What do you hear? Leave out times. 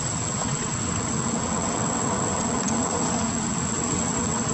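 Steady outdoor background noise.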